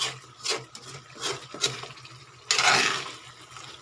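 Metal spatula stirring chicken and potatoes in sauce in a wok, scraping against the pan: several short scrapes, then a longer, louder scrape about three seconds in.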